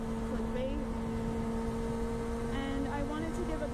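The inline-four engine of a 2006 Kawasaki ZX-6R 636 running at a steady cruising speed, an unchanging engine tone under heavy wind noise on the helmet microphone.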